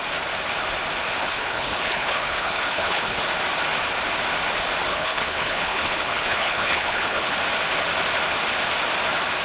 Sound effects > Natural elements and explosions
RAINMetl 32bF Heavy Rain on Metal Roof thunder and Drips
Heavy rain on a metal roof recorded from the outside. Roll of thunder and water dripping recorded with a Zoom H6